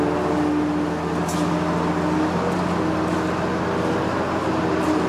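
John Deere 6068 inline-six diesel running steadily at low speed, with two short hisses, one about a second in and one near the end. The engine has blow-by, and the mechanics take it to have at least one dead cylinder, though it runs fairly good.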